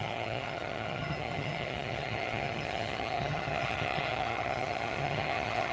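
Jet engines of a FedEx Boeing 767 freighter running steadily at low power as the aircraft rolls along the ground, a constant whine over a rumble.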